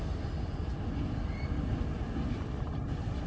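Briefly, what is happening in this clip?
CSX ST70AH (EMD SD70ACe-T4) diesel-electric locomotive approaching with its train, a steady low engine drone growing louder as it comes closer.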